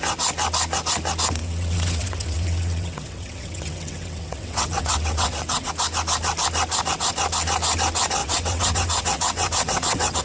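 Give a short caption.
A knife scraping down a stick of resinous fatwood in rapid, even strokes, raking off fine shavings for tinder.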